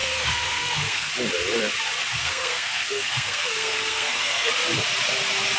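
Steady hiss of a garden fog-misting system spraying fine water mist through the plants, with faint voices in the distance.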